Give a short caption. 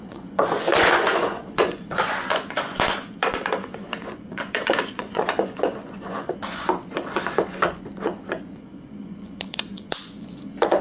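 Hard plastic marble-run pieces and building blocks being handled and fitted together: irregular clicks, knocks and scrapes of plastic on plastic.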